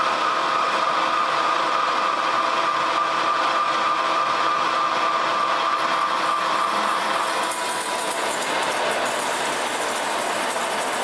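American Pacemaker engine lathe rough-turning a steel disc with a carbide insert: the spindle and gearhead running steadily under the cut, with a steady whine that stops about seven seconds in and gives way to a brighter hiss of cutting.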